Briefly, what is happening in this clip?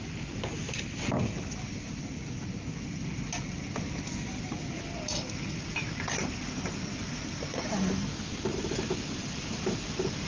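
Beef and vegetables sizzling in oil in a metal wok: a steady hiss broken by scattered sharp pops and clicks, a few of them loud.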